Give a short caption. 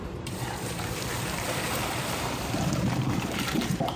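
Hot pasta cooking water poured from a pot through a metal colander into the sink.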